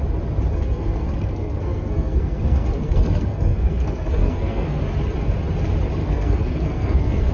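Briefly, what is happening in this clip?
Scania K230UB bus's rear-mounted five-cylinder diesel engine and ZF Ecomat automatic gearbox running steadily as the bus drives, heard inside the passenger saloon as a deep, even rumble over road noise. The uploader says this engine has some kind of turbo leak.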